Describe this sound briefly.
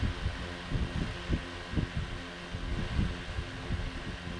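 DJI Mavic Air 2 quadcopter spinning its stock DJI propellers while sitting on the ground: a steady whine of several tones from the four motors and props over an uneven low rumble.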